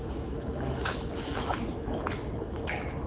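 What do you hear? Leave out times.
A person eating: bites into soft, sauce-coated food and wet chewing, with irregular soft smacks and mouth clicks.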